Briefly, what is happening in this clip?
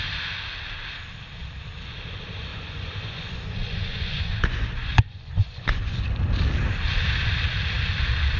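Wind rushing over the helmet camera's microphone during parachute canopy flight: a steady low rumble with a hiss that swells and eases.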